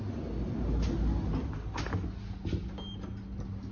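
Several sharp knocks and clicks over a low rumble, with one short high beep about three seconds in.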